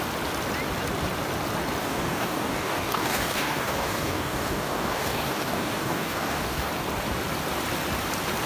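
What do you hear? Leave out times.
Fast, rocky mountain river rushing over and around stones in a steady, unbroken rush of churning water.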